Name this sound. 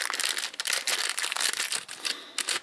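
plastic bag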